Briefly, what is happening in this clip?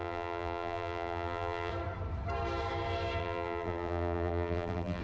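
A double-stack intermodal freight train running past on the rails.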